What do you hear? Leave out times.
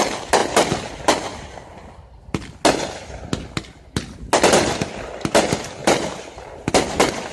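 Aerial fireworks display: a rapid run of bangs and crackling from bursting shells.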